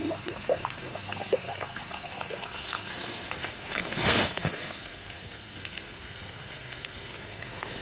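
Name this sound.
insects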